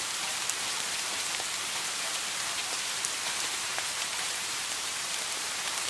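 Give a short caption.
Steady rain, an even hiss, with a few sharper drops ticking now and then.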